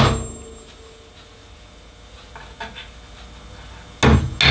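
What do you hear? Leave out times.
A hammer driving nails into the wooden rocker of a rocking horse.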